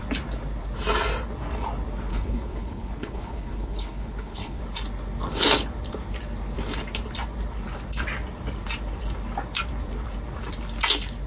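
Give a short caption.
Close-miked eating by hand: wet chewing and lip-smacking, with squelches as fingers pick beef ribs out of a thick sauce. Scattered small clicks run through it, with a few sharper ones, over a steady low hum.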